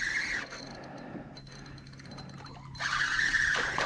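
Spinning reel buzzing under load from a hooked fish, in two short spells: about half a second at the start and about a second near the end.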